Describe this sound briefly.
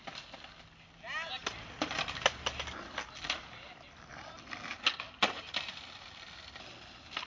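Skateboards on asphalt doing flatground tricks: sharp clacks of tails popping and boards landing, at irregular intervals, with wheels rolling between them.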